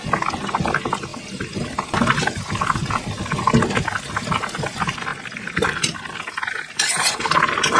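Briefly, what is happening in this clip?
Soy-and-sugar braising liquid boiling hard around quail eggs in a stainless steel pot, bubbling and popping throughout.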